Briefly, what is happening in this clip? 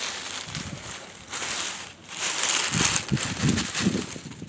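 Dry leaf litter rustling and crunching in uneven bursts as a hand scrapes it away from the base of a tomato plant.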